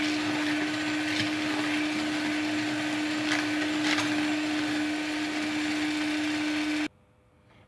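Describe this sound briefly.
Electric hand mixer whipping eggs on its low speed as sugar is poured in gradually.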